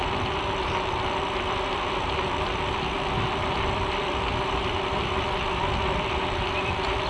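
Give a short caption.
Mountain bike rolling steadily on asphalt.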